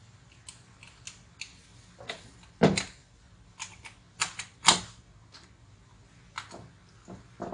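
Irregular clicks and knocks from handling a plastic automatic water-pump pressure control unit while a small screwdriver works at its terminal screws, with two louder knocks about two and a half and four and a half seconds in.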